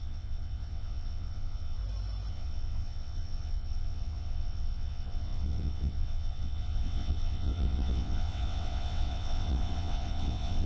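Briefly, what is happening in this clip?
WDP4D diesel locomotive's 16-cylinder two-stroke engine running with a steady low drone and a thin high whine.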